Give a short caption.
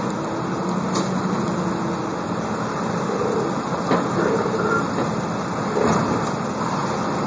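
Steady vehicle engine and machinery noise, as from idling trucks and ground equipment, with a few sharp knocks and clanks scattered through.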